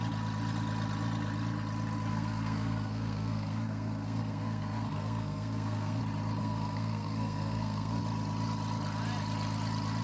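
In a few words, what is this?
car engine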